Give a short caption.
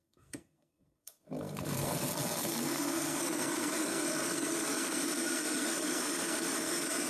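A few clicks and knocks.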